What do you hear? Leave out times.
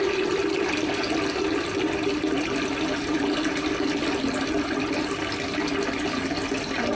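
Tap water running into a bathroom sink basin that is partly full, splashing and pouring into the standing water.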